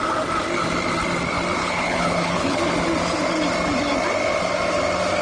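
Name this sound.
blender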